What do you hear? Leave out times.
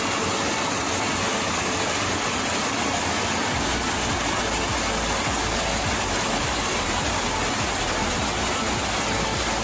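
Waterfall's steady rush of falling water, an even hiss with no pitch or rhythm.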